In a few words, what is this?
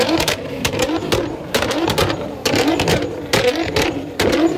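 car engine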